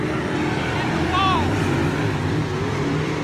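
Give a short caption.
Pack of dirt-track limited late model race cars with steel-block V8 engines running at racing speed around the oval, their engines overlapping in a steady, continuous drone as the field circles.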